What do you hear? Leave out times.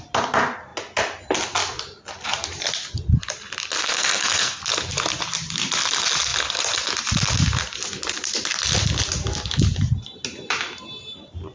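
Plastic candy wrapper crinkling as fingers work it open: first a run of sharp separate crackles.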